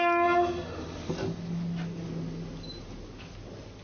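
Trumpet holding the last long note of a ceremonial call, sounded during a minute's silence. The note stops less than a second in and rings briefly in the room, which then goes quiet apart from faint shuffling.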